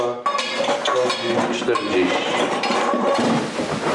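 Empty metal food cans clinking and knocking together in a series of short clinks as they are set out on a tabletop, ready to be filled.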